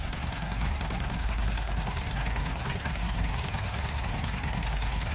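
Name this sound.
motorcycle engine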